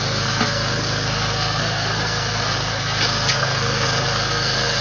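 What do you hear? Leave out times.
The small 9 hp petrol engine of a towable backhoe runs steadily, driving the hydraulics while the bucket digs and dumps gravel. A few sharp knocks of the bucket and stones cut through the engine noise.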